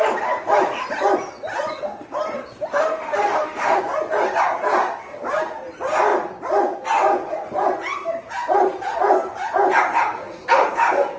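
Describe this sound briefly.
Many dogs barking continuously.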